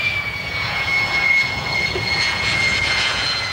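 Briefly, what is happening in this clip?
F-16 fighter jet engine during the takeoff run.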